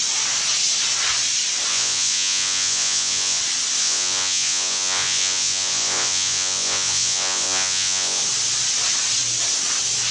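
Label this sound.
hiss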